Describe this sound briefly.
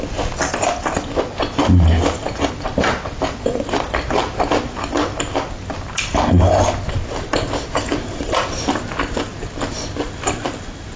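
Close-up chewing and biting of fried chicken and its crispy skin, eaten by hand, with many small crunching clicks.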